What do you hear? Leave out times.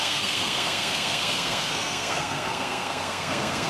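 Niigata SPN-50 horizontal machining center running under power, rapid-traversing its X axis.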